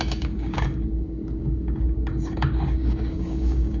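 A plastic measuring scoop digging and scraping in a plastic jug of granulated cane sugar: a few short scrapes and light clicks, mostly in the first second and again around the middle.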